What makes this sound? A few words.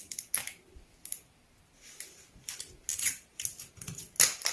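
plastic wrapping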